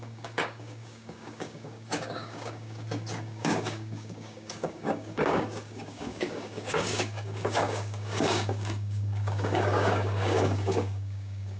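Cardboard toy box being handled and opened: scattered knocks and taps of cardboard against the table and hands, with a stretch of cardboard and packaging rustling in the second half. The loudest knock comes about five seconds in.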